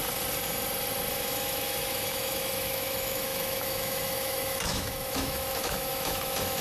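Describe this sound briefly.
Choshi Electric Railway DeHa 801 electric railcar standing with its electrical equipment humming steadily on several held tones.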